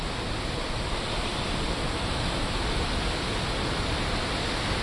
Sound of the waves, Very hot weather